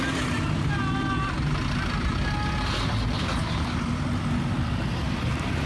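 Car-carrier trucks and cars rolling slowly past on a street, their engines making a steady low rumble, with a few short high-pitched sounds over it.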